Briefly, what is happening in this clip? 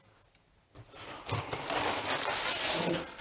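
Handling noise from packaging: plastic wrap rustling and a cardboard box being shifted, with scattered knocks.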